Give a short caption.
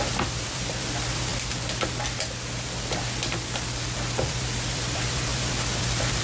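A metal spoon scraping and clinking against a stand mixer's flat beater and stainless steel bowl as sticky divinity candy is cleaned off the beater.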